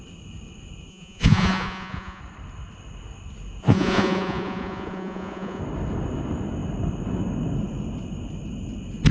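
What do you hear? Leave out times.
5-inch canister firework shells fired in turn. Each shell gives a sharp mortar launch thump.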